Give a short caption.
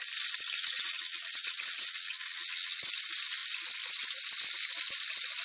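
Tofu pieces sizzling in hot oil in a frying pan as they are laid in one after another.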